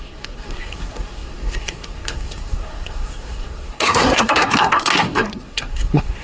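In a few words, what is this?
metal parts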